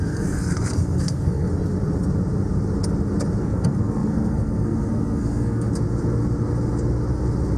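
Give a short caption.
Car interior noise while driving on a wet road: a steady engine and tyre hum, with a few light ticks.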